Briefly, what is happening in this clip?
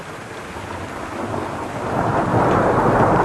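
Loud rolling thunder over steady heavy rain.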